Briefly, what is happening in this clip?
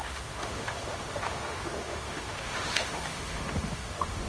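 Canoe being paddled with a wooden paddle through still water: soft strokes and drips, with a few sharp knocks of the paddle against the canoe.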